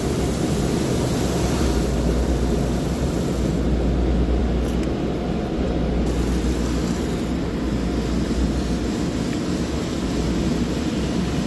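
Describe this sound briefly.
Automatic car wash heard from inside the car cabin: a steady rush and rumble of water spray and wash machinery.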